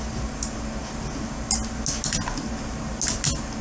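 A dozen or so light, scattered clicks from a computer's mouse and keyboard being worked, some in quick pairs, over a faint steady low hum.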